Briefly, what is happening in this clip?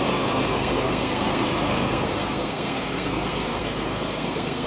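Wood-Mizer LT15 band sawmill's gas engine running steadily as the band blade saws through a ponderosa pine log.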